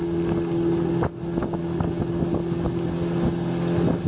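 Engine of a motorized river canoe running steadily at speed, a constant drone over the hiss of wind and rain, with scattered small ticks.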